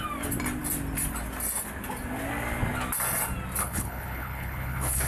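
Hand hammer striking the steel steering knuckle on a truck's I-beam front axle: a series of sharp, irregular metallic knocks. A steady low hum comes in about three seconds in.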